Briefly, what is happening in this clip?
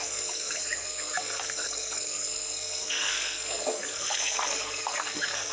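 Wild birds chirping and calling in short scattered bursts over a constant hum and hiss.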